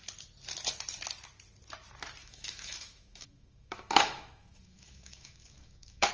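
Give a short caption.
Crinkly plastic chocolate-bar wrappers and a clear plastic packaging tray rustling and crackling as they are handled, in irregular bursts. One sharp snap.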